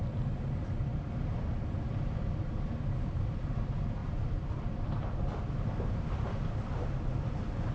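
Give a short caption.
Steady low rumble of a car's engine and tyres on a snow-covered road, heard from inside the cabin.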